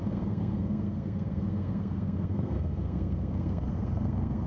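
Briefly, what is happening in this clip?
Sport motorcycle engine running in slow traffic. Its pitch steps down as the bike slows.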